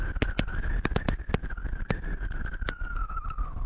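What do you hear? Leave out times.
Kawasaki Z400 parallel-twin motorcycle cruising at road speed, heard as a heavy wind-buffeted rumble on the mic.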